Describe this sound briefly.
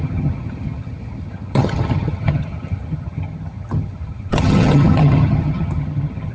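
Aerial firework shells bursting overhead.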